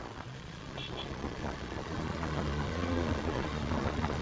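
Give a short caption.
Motorcycle engine running under way, heard from on the bike.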